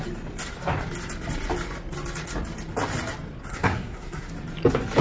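Supermarket background noise: a low steady hum with scattered knocks and clatter from goods and trolleys.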